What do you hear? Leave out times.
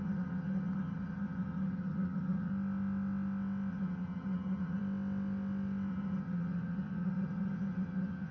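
Jet airliner's turbofan engines heard inside the cabin during the climb after takeoff: a loud, steady drone with a strong low hum and higher whining tones.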